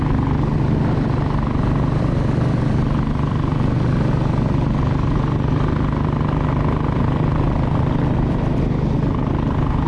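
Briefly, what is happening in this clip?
Royal Enfield Classic 500's single-cylinder engine running steadily at road speed, heard from the rider's seat.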